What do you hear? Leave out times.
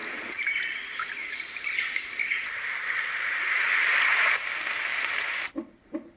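A white noise machine's small built-in speaker plays its preset sleep sounds as they are stepped through. First comes a steady rushing noise.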